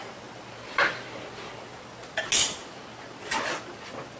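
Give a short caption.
Several sharp clicks and knocks of hard plastic and metal parts being handled on an 8mm film projector's reel spindle mechanism, spaced irregularly.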